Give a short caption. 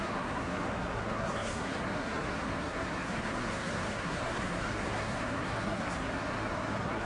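Coach bus under way, heard from inside the cabin: a steady mix of engine hum and road noise with no change in pace.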